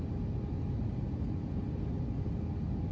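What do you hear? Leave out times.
Cabin noise inside an Airbus A320 in flight: the steady rush of air and drone of the jet engines, with a faint steady hum running through it.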